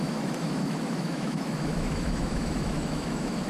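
Shallow river water running over a gravel riffle: a steady rushing.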